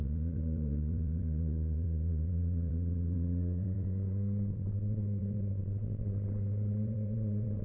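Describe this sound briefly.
Kawasaki Ninja ZX-6R inline-four engine accelerating through the gears, its pitch rising and dropping at each shift several times.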